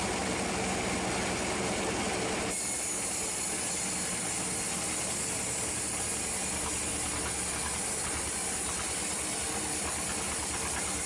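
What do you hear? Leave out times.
Sawmill band saw running with a steady low mechanical drone.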